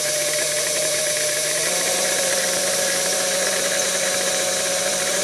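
Hamilton Beach Model G mixer's motor running at low speed, a steady hum with a hiss, stepping slightly up in pitch about two seconds in. At this setting its speed-control contacts are opening and closing rapidly and arcing a little, which the owner isn't sure is normal.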